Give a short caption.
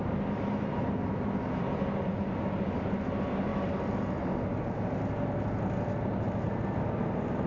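KiHa 75 diesel railcar running, heard from on board.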